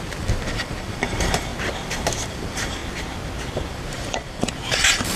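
A few light clicks and knocks over quiet room tone in a small motorhome interior, with several sharper clicks near the end.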